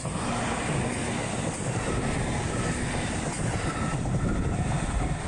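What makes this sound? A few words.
level crossing alarm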